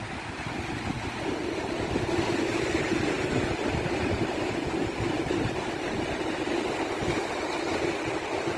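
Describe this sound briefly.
Small sea waves breaking and washing up a sandy beach in a steady rush of surf, with wind buffeting the microphone.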